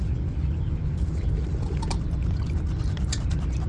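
Beef braising liquid being poured through a mesh strainer into a small pot, over a steady low rumble, with a few light clinks.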